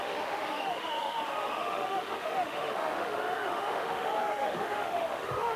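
Football crowd cheering and shouting in celebration of a late home goal, many voices overlapping in a steady din.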